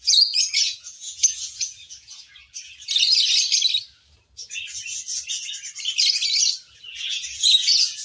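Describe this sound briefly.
A flock of lovebirds, mostly Fischer's lovebirds, chattering with shrill, high, overlapping chirps.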